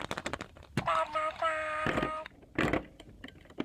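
Hard plastic surprise egg clicking and rattling as it is handled and snapped open: a quick run of clicks, then two sharper knocks. In the middle comes a short burst of high-pitched, voice-like tones.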